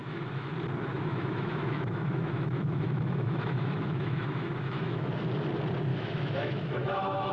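Steady rush of churning water and spray as a submarine breaks the surface. Near the end a men's chorus starts singing over it.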